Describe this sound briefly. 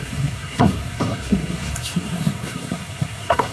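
A few sharp knocks and clatters of cookware and utensils.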